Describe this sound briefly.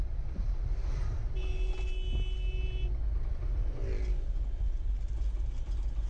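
Steady low rumble of a Mahindra vehicle's engine and tyres on the road, heard inside the cab while driving.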